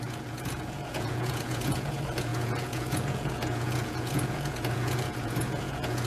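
Small antique metal shaper running under power and taking a light cut in a metal block on automatic cross feed. The ram reciprocates with a steady hum, and light clicks repeat through it.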